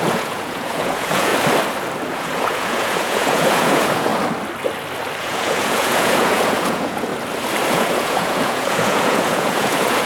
Soundscapes > Nature
LakeShore LakeChamplain-VT
Field recording of waves crashing on the shore of Lake Champlain, Vermont. At one point a car passes in the background.
beach, field-recording, lake, lapping, shore, waves